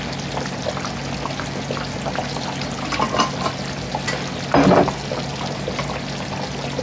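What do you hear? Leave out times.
Stovetop cooking sounds: a few sharp metal knocks and clatters of pots, lid and utensils.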